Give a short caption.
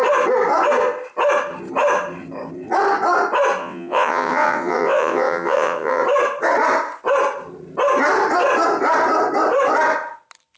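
German shepherd barking rapidly and excitedly, in long runs of barks broken by a few short pauses.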